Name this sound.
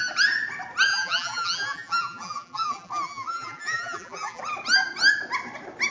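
puppy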